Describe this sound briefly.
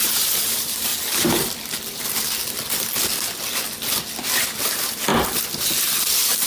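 Plastic cling film crinkling and stretching as it is pulled off the roll and wrapped around a piece of beef.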